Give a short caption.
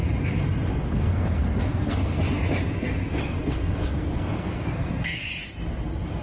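Double-stack intermodal container well cars rolling past close by.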